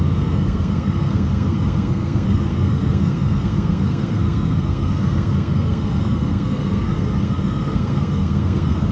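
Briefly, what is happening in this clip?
Steady low rumble inside a jet airliner's cabin as it taxis, the engines running at taxi power.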